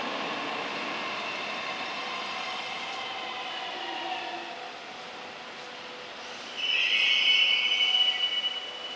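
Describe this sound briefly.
Inside a St Petersburg metro 81-722 'Yubileyny' train pulling out of a station: steady running noise with the thin whine of the traction drive.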